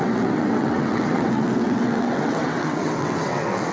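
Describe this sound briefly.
Several BRISCA F1 stock cars racing past in a pack, their V8 engines running loud. The engine notes rise and fall over and over as the cars slow for the bend and accelerate away.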